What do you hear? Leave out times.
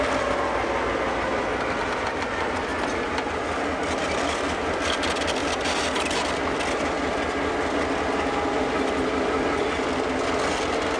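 A pair of Irish Rail 121 Class diesel locomotives running light past at close range, their EMD two-stroke diesel engines sounding steadily with a slowly shifting pitch.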